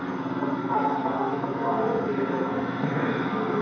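A steady hum with faint, indistinct voices in the background, heard through loudspeakers in a hall.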